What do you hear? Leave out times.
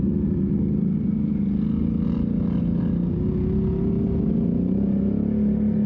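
ATV engine running steadily on the move.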